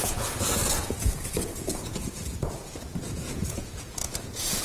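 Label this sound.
cardboard box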